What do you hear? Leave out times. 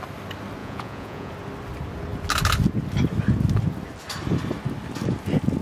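A puppy and an adult dog moving about on concrete and gritty ground: scattered scratches, scuffs and clicks.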